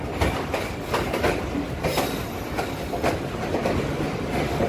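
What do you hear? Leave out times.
Passenger train rolling through the station, its wheels clattering irregularly over the rail joints under a steady running rumble, heard from on board.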